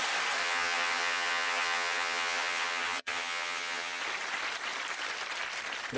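Studio audience applauding steadily. It breaks off for an instant about halfway through, carries on a little less evenly, and cuts off abruptly near the end.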